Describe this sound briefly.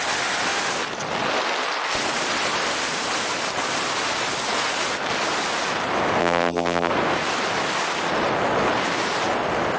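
Wind rushing over the camera microphone during a parachute descent, a loud noise that rises and falls in gusts.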